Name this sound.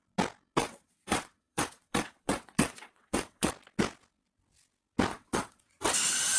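circular saw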